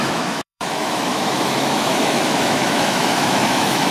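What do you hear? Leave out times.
Street traffic with double-decker buses pulling past close by.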